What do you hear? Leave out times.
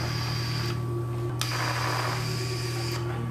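Electrostatic powder coating gun spraying powder: a steady air hiss over a low hum.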